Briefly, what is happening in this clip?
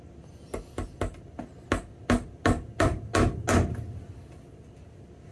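Three runs of quick hammer taps, about ten in each with pauses between: a cobbler's hammer nailing a Dr. Sole rubber half sole onto a boot at the waist.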